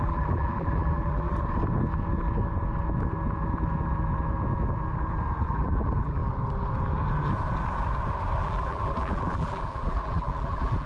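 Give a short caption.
Onewheel XR's hub motor whining steadily while riding.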